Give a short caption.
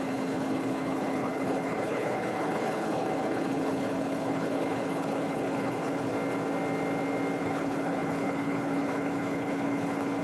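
Inside the cabin of a Boeing 747-400 in flight: the steady noise of its General Electric CF6 turbofan engines, with a high steady whine and a lower hum over an even rushing sound.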